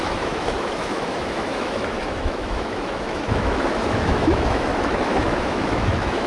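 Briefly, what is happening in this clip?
Steady rush of river water against and around an inflatable raft drifting downstream.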